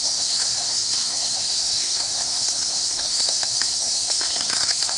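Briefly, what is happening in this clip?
Insects buzzing steadily in high-pitched chorus, with a faint repeated chirping call.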